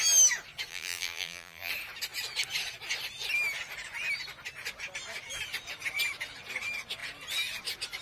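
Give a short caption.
A large flock of gulls calling.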